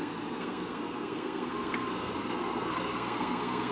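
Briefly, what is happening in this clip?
JCB backhoe loader's diesel engine running as the machine drives across loose dirt, its note swelling and easing, with a few faint clanks.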